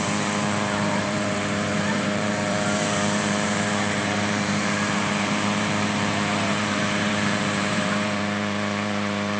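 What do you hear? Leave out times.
Engine-driven inflator fan running at a steady pitch while a hot air balloon envelope fills.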